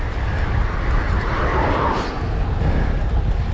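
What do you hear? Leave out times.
Wind buffeting the microphone of a camera carried in a moving vehicle: a loud, steady low rumble.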